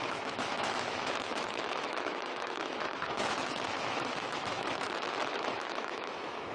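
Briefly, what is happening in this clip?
Aerial fireworks display.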